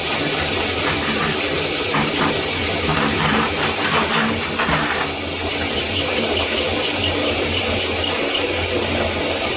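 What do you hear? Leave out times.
Toilet cistern filling through its ball valve: a steady rush of water that starts suddenly.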